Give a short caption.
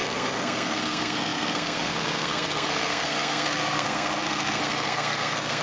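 GM LS3 6.2-litre V8 running steadily at a fast idle of about 1,600 rpm through a freshly built twin-muffler exhaust, warming up just after its first start.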